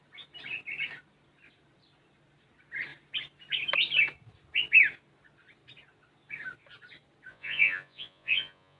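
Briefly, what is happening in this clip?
Red-whiskered bulbuls calling at a cage trap, with short bursts of bright chirping notes that come in irregular clusters, some louder and closer than others.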